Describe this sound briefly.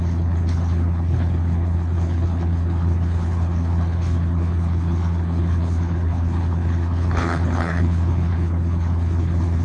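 Cabin noise of a Porter Dash 8 Q400 turboprop airliner in flight: a steady deep propeller drone with a hiss of engine and airflow noise, unchanging throughout.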